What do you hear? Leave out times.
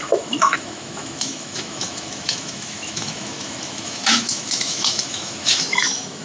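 Cookware being handled beside a wood-fired stove: scattered light clicks and knocks of a plastic oil bottle and a metal basin.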